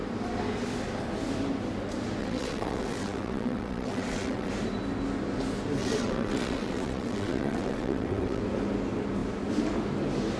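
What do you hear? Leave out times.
Indoor hall ambience: a steady low hum under a faint, indistinct murmur.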